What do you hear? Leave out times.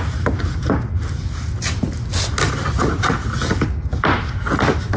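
Southern Yellow Pine shiplap boards being flipped over one by one on a stack: irregular wooden knocks and clacks as board meets board, with the rub of boards sliding across each other.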